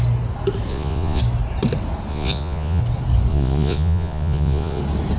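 Fillet knife being sharpened on a sharpening stone: the blade scrapes along the stone in repeated strokes, roughly one or two a second, over a low steady hum.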